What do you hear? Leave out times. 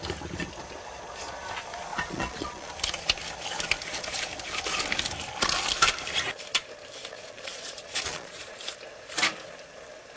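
Water splashing and handled in glass jars.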